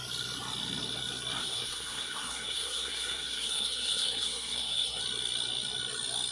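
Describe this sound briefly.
Truck-mounted borewell drilling rig running steadily, with a constant high whine over its engine, as air-blown water and slurry gush out of the borehole.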